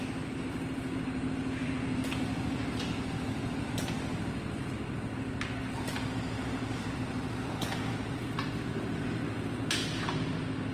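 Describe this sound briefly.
Polyurethane shoe-sole pouring machine running with a steady hum, with irregular sharp metal clicks and knocks as the moulds are clamped and opened.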